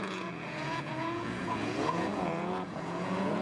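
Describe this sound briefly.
Drift cars' engines revving hard through a wet corner, with tyres skidding. The pitch climbs and falls again and again as the drivers work the throttle, and several engines overlap at once.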